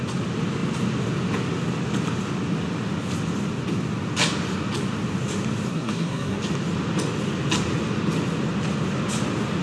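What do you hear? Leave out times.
Steady low rumbling noise heard while walking through a concrete pedestrian tunnel, with a few sharp clicks at irregular intervals.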